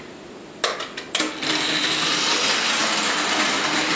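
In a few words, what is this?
RC car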